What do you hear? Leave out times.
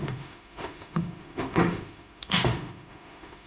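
Plastic knocks and clicks as a power strip and a USB wall charger are handled and plugged together, with a USB cable's plug pushed into a charger port.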